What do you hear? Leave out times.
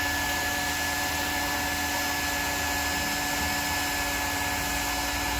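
Hot-air plastic welding gun running steadily, its blower hissing with a steady high whine, as it melts polypropylene welding rod into a plastic tank seam.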